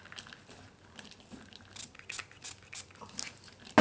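Gloved hand tossing and squeezing damp shreds of melt-and-pour soap in a plastic bowl, a run of soft crinkling, squishing crackles, with one sharp click near the end.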